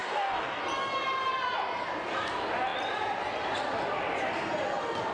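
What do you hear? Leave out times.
Basketball being dribbled on a hardwood gym floor under steady crowd chatter, echoing in the gymnasium.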